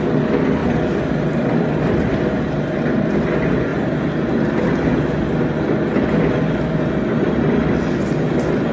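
Stainless steel passion fruit juicing machine running steadily while it strips the pulp from the fruit and drops the empty peels out.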